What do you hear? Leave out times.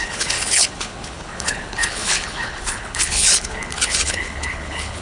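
Domestic fowl calling.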